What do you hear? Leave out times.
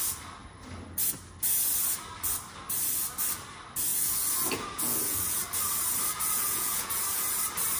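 Small paint sprayer's hose-fed gun spraying paint onto a wall: a hiss that comes in short on-off bursts with each pull of the trigger.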